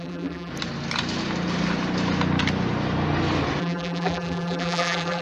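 Plastic vacuum housing parts being fitted together by hand: a few sharp clicks and knocks, then scraping of plastic against plastic near the end, over a low steady hum.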